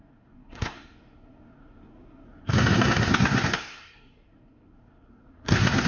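Pneumatic impact wrench hammering in two bursts of about a second each, running down the yoke nut on a semi truck power divider's input shaft. A single short knock comes about a second in.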